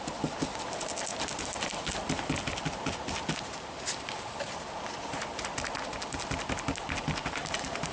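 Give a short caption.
Chip brush dabbing polyester resin into fiberglass mat: faint, quick wet taps and crackles in an uneven patter.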